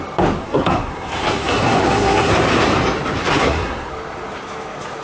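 Passenger train doors working at a station stop: two sharp clunks, then a couple of seconds of hissing noise ending in another clunk.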